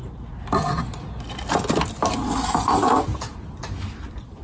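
Plastic ice-lolly mould and frozen lollies being handled: irregular light knocks, clicks and scrapes as the lollies are pulled from the mould and set down on a ceramic plate, loudest about three seconds in.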